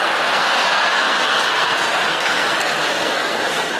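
A large theatre audience laughing together in one loud, sustained wave that eases slightly near the end.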